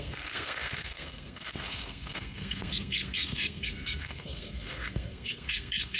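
Footsteps and rustling through dry grass and brush as people walk a riverbank at night. A rhythmic chirping call, about five short pulses a second, comes twice.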